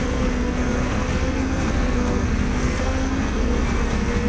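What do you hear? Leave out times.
A crane's diesel engine running steadily, heard from inside the operator's cab, its pitch wavering and dipping a little as the operator works the control levers.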